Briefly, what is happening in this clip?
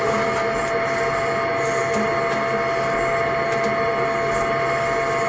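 Steady electrical hum with a constant high whine from a sewer inspection camera rig while its camera is pulled back through the line.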